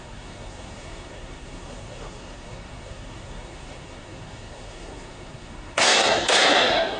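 Two sharp hand claps about half a second apart, part of the aikido opening bow ceremony, each echoing and fading in a large hall.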